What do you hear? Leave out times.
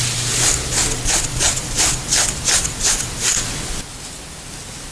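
Close-up scratching of dandruff-flaked scalp skin: many quick, irregular dry scratching strokes as flakes from seborrheic dermatitis are scraped and lifted.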